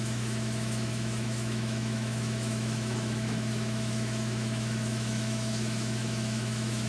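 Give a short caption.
Chopped onion, tomato and peppers cooking in a frying pan stirred with a spatula, over a steady low electrical hum.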